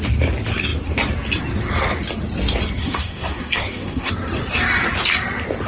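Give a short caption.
Close-miked chewing of a mouthful of fried fish and rice eaten by hand.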